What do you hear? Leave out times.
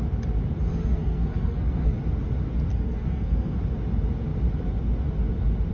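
Airbus A321-200 jet engines heard from inside the cabin over the wing: a steady low rumble with whining tones as the airliner rolls slowly on the runway.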